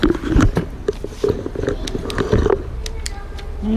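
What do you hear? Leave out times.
Sharp clicks and knocks of a shift box (click box) being fitted and screwed onto the rear axle of a SRAM 7-speed internal gear hub, over a low steady rumble.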